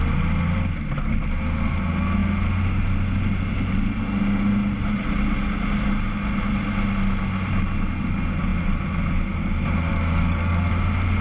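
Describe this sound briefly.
Motorcycle engine running at road speed under a steady rush of wind, heard from a camera mounted on the bike.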